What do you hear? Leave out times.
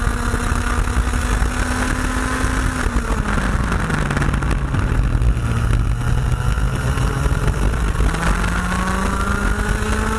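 Junior IAME X30 125cc two-stroke kart engine heard onboard at racing speed.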